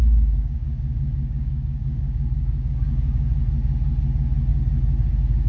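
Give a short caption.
A Chevy 350 small-block V8 held at a fast idle of about 2000 rpm, heard from inside the cab.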